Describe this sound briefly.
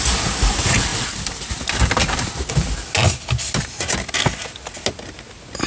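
Handling noise from a phone camera held close to a car's dashboard: scattered light clicks and knocks.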